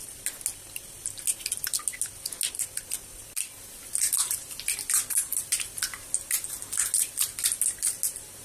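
Silicone spatula stirring eggs and yogurt in a bowl: irregular wet squelching clicks, sparse at first and busier and louder in the second half.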